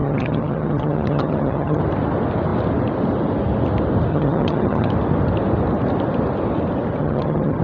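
Steady rushing wind noise on the microphone over open sea, with small ticks and splashes of water against a small wooden outrigger boat.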